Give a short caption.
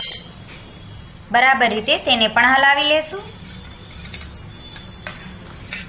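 A steel spoon stirring batter in a stainless-steel bowl, clinking and ticking against the bowl in a quick string of light strikes.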